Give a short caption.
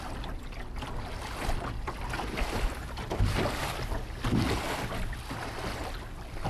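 Water splashing and rushing against the hull of a small Melonseed sailing skiff moving through choppy water, in irregular splashes, with wind buffeting the microphone.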